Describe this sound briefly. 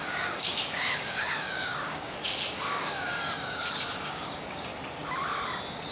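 Wild birds calling: faint chirps and twitters throughout.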